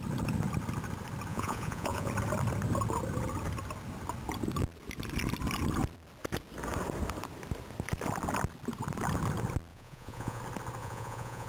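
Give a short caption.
Water sloshing and gurgling around an underwater camera held below a sailboat's hull on a boat hook, with many sharp knocks and clicks from the camera housing being handled, and abrupt breaks in the sound.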